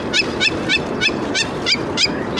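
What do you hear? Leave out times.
Hamerkop calling.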